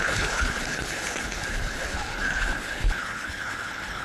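Splashing water in an indoor pool, heard from a camera at the water surface: a few splashes at the start, then a steady rush of pouring and churning water, with a dull knock about three seconds in.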